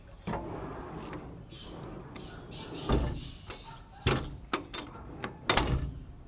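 XTM steel slide-out drawer in a ute canopy being slid and latched: sliding runs broken by several sharp clunks and latch clicks, the loudest about two and a half, four, and five and a half seconds in.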